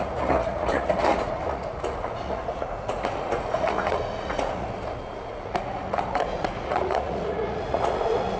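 Sharp snaps of airsoft gunfire: a few single shots, then a quick string of five in about a second and a half, over crunching footsteps on rubble-strewn concrete.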